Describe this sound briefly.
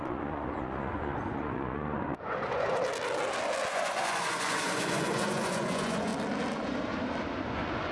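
Jet noise from the F-15E Strike Eagle's twin turbofan engines as it flies past overhead.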